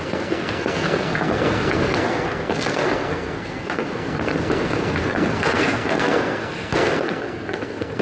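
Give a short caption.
Many fireworks going off at once across the town: a continuous rumble and crackle of bursts with frequent sharper bangs.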